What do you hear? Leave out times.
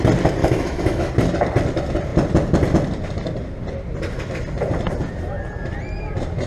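Paintball markers firing across the field: sharp pops at irregular intervals, single and in short runs.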